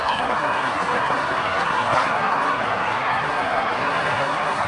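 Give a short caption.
Steady wind noise in the lakeside trees and reeds, an even rushing hiss that does not change.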